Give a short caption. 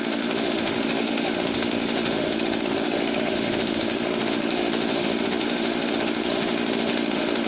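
Two-stroke chainsaw engine running steadily at one constant speed, not revving or cutting.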